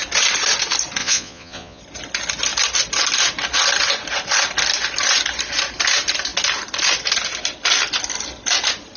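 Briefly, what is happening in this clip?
Kitchen scissors snipping through a plastic oven-cooking bag.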